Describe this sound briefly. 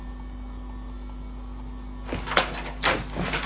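Steady low electrical hum.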